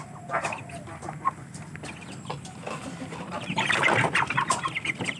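Young Aseel chickens clucking as they are taken out of their cage. The calls grow louder about four seconds in, among scattered knocks.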